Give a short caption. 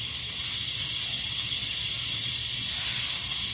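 Steady hiss of background noise, with faint, scattered scratching of a felt-tip marker colouring on sketchbook paper.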